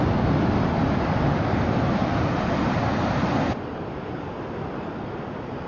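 Steady surf and wind noise on a beach, with no distinct events; it drops abruptly to a quieter version of the same noise about three and a half seconds in.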